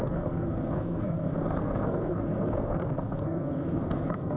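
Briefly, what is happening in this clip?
Mountain bike riding over a dirt trail: a steady loud rumble of wind on the camera's microphone and knobby tyres rolling on hard-packed dirt, with scattered clicks and rattles from the bike over the bumps.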